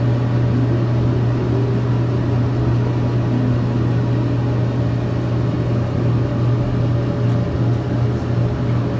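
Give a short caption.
Mowrey hydraulic elevator.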